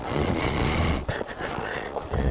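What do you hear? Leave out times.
Wind buffeting a handheld camera's microphone, with crackling handling and rustling noise.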